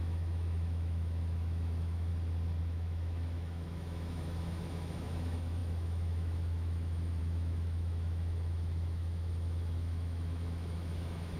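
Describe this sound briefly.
Floatplane's engines and propellers heard from inside the cockpit in flight: a steady low propeller drone that swells and eases gently in loudness.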